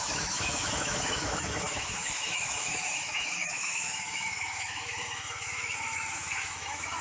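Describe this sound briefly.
Stainless steel disk mill grinding corn kernels into flour, driven by a small petrol engine: a loud, steady rattling grind.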